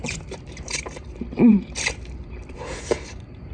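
A person eating instant noodles: several short slurps and mouth noises as a forkful of noodles is sucked in and chewed, the longest slurp coming in the second half, with a brief 'mm' about halfway through.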